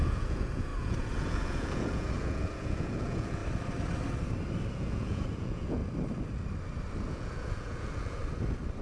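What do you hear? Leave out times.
KTM 1090 Adventure's V-twin engine running while riding a rough dirt track, its pitch rising and falling with the throttle over a heavy rumble of wind and ground noise.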